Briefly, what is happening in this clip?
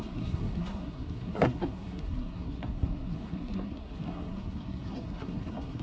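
Wind buffeting the microphone over a low rumble, with scattered small drips, splashes and knocks as a wet crab-pot rope is hauled in hand over hand over the side of an aluminium boat.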